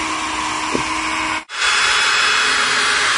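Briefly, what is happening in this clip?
Electric drill spinning a sanding and polishing pad against a plastic headlight lens, its motor whine rising and falling in pitch as the trigger and pressure change.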